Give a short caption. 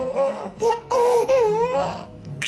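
Baby laughing in repeated bursts of giggles, with babbling and a few high squeals between.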